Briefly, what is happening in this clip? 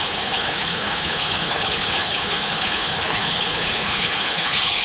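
Wood lathe running as a hand-held turning chisel cuts a spinning wooden spindle: a steady scraping hiss of the tool shaving the wood over the lathe's motor.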